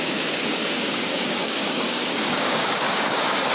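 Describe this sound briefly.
Small rocky waterfall and stream cascade running low, water spilling over rock ledges into shallow pools.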